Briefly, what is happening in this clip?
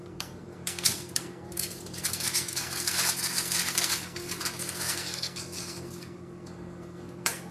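Aluminum foil crinkling as it is handled.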